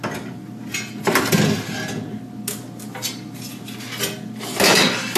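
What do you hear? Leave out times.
Metal clicks, scrapes and knocks from a screwdriver at a screw on a steel server sled chassis and the sheet-metal halves being worked loose.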